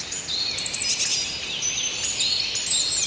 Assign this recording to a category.
Soundscapes > Nature